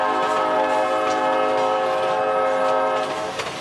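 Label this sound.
train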